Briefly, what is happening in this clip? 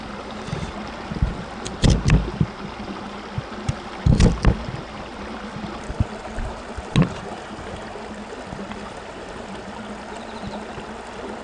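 Kitchen knife cutting a sweet potato on a wooden cutting board: about a dozen sharp, separate knocks at uneven intervals.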